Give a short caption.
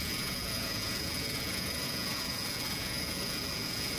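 Church tower clock being wound by hand crank.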